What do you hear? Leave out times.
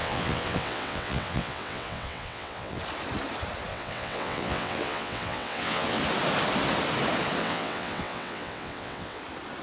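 Sea waves washing in.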